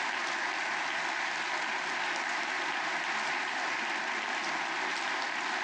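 Audience applauding steadily, a dense even clapping that holds at one level throughout.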